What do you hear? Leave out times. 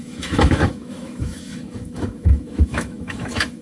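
Wooden knocks and clunks as a plywood cupboard panel is handled and fitted into a cabinet. There are several separate knocks.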